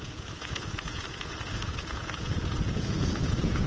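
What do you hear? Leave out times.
Wind buffeting the microphone during a fast downhill ride.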